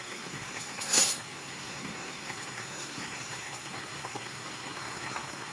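Water boiling steadily in a saucepan around halved eggplants, with a short loud knock about half a second in. Near the end a fork prods the eggplant and taps lightly against the pot, testing whether it is cooked.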